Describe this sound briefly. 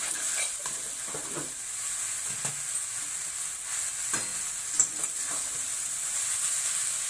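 Boiled noodles frying and sizzling in hot oil and masala in a kadhai while they are stirred and tossed, with a steady sizzle and scattered scrapes and knocks of the stirring utensil against the pan.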